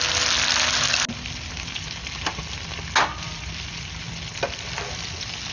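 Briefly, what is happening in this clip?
Shrimp stir-frying in a pan with a wooden spatula.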